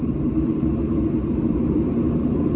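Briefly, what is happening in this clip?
Steady low rumble inside the cabin of a Boeing 737-900 taxiing on the ground, with its CFM56-7 engines running.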